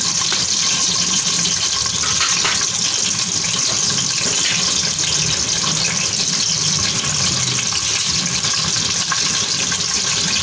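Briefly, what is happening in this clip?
Cumin seeds and small cinnamon pieces sizzling in hot cooking oil in a steel pot, the whole spices being fried to open their flavour before the onions go in. A loud, steady hiss.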